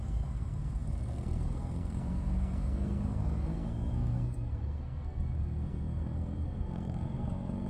Kinzie St., Chicago IL - distant trains and traffic
IL, USA, 21 August 2009, 17:20